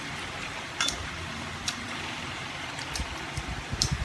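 Steady room hum with a few light, sharp clicks of chopsticks against bowls and plates while people eat, about one, two and three seconds in.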